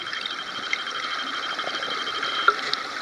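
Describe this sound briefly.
Water sloshing and splashing around swimmers at the surface of a pool.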